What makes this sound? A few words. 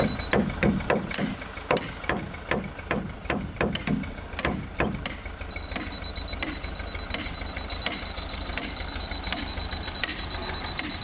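hammer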